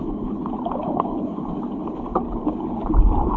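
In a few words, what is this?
underwater noise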